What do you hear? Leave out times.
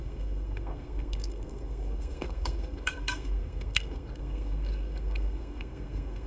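Close-miked eating: biting and chewing pieces of grilled sausage dipped in mayonnaise sauce, with many short, wet mouth clicks scattered throughout.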